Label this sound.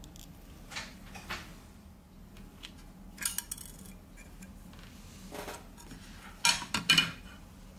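repair tools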